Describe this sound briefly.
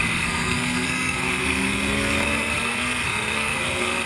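Sportbike engine running hard at speed, heard from the bike itself under heavy wind rush.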